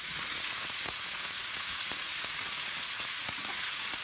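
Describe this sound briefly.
Koi fish (climbing perch) shallow-frying in hot oil in a pan under sliced onions, a steady sizzle with a few scattered small pops and clicks.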